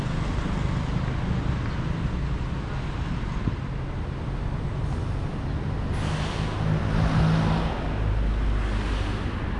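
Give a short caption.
Road traffic: a steady low engine rumble.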